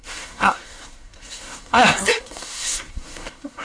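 A person's short breathy vocal sounds, groans or gasps rather than words, the loudest about two seconds in.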